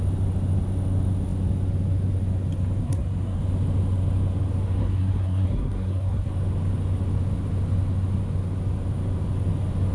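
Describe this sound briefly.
Light propeller aircraft in flight heard from inside the cabin: a loud, steady engine and propeller drone with a deep hum underneath.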